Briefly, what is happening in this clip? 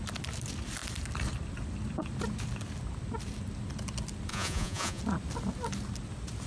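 19-week-old Buff Orpington chickens pecking at a pile of sunflower seeds: a quick, irregular run of sharp pecking clicks, with soft clucks now and then.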